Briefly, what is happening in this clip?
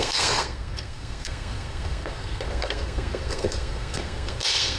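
Piston rings clicking and scraping against a piston as they are spread with ring pliers and worked into the grooves, with scattered light metallic clicks.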